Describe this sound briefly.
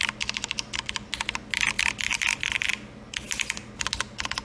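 Typing on a CannonKeys Vicious40 40% mechanical keyboard in a CNC aluminium case, with polyfill in the case and a painter's-tape force-break mod on its metal-on-metal mounts.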